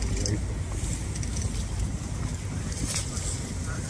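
Steady low rumble of wind on the microphone, with faint, indistinct voices in the background.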